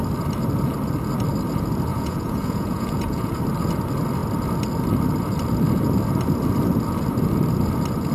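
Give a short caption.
Steady low wind rush and tyre rumble from a bicycle rolling along an asphalt path, heard through a handlebar-mounted action camera.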